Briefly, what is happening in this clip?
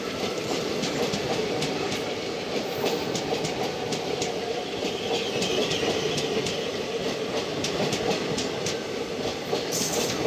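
Two passenger trains crossing at speed on adjacent tracks, heard from the open doorway of a coach of one of them: a loud, steady rush of steel wheels on rails with rapid clickety-clack as the wheels cross rail joints.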